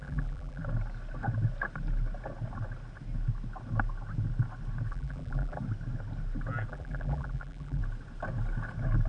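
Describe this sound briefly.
Water sloshing and slapping against the hull of a Hobie Adventure Island sailing kayak under way, with frequent irregular knocks and splashes.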